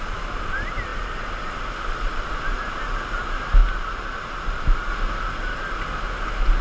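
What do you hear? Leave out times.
Whitewater river running past a raft, a steady rushing hiss with occasional low bumps on the microphone.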